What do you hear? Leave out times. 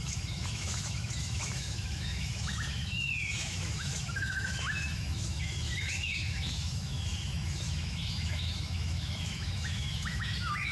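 Birds chirping in a continual stream of short, quick calls that sweep up and down in pitch, over a steady low rumble.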